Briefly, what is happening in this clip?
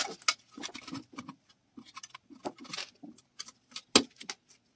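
Hand-assembly of a sheet-metal heater base: irregular clicks, taps and short scrapes as a screwdriver drives screws into a steel bracket and metal parts are fitted and set down on a wooden table.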